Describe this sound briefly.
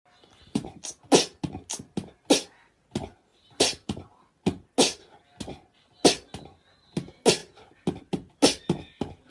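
A dog barking and whining in loud separate calls.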